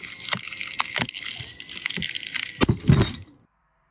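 Steel ClimbTech bolt hanger under a pull test, ticking and cracking under load, then two loud bangs about three seconds in as the hanger fails at about 34 kN. The sound cuts off abruptly right after.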